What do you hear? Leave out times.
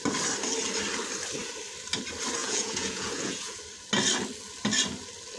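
Potato and capsicum masala sizzling in oil in a pressure cooker pot while a spoon stirs it.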